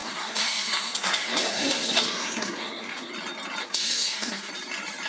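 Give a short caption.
Automatic waffle cone baking machine running.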